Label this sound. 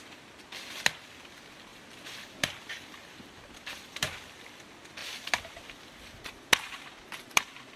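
stream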